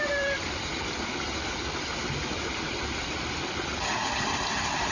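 Small garden cascade of water running over rocks, a steady trickling rush that gets a little louder about four seconds in.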